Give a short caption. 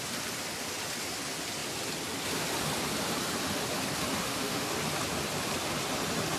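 Waterfall and rapids of brown, swollen river water rushing in a steady roar of noise.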